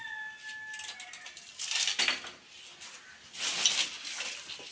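Dry firewood sticks rustling and knocking together as they are pulled from a heap, in two faint bursts about two and four seconds in. Near the start a faint, long, level tone sounds in the background.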